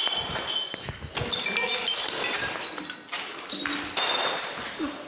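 Pieces of broken glass clinking and tinkling in a series of short bursts, about one a second, with a bright high ringing after each.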